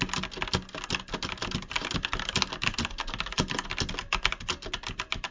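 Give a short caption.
Typing on a Drevo Durendal mechanical keyboard with Outemu Red linear switches.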